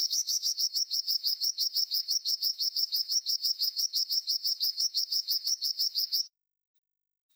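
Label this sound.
white-eye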